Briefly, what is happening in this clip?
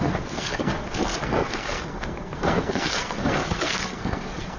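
Wind buffeting the microphone and water slapping and splashing against the hull of an inflatable boat crossing choppy lake water, in irregular surges over a faint low steady hum.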